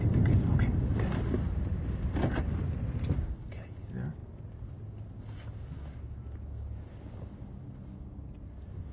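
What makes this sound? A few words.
car interior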